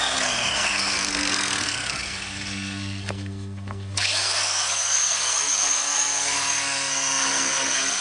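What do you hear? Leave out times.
A handheld corded rotary tool runs at high speed with a high, steady whine that wavers as it cuts into the plastic inner fender skirt.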